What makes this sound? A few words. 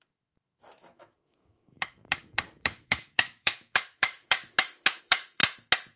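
brush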